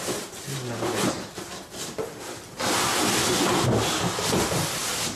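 Cardboard packaging scraping and rubbing as a long cardboard insert is dragged up out of a tall vacuum-cleaner shipping box, loudest about three and a half seconds in.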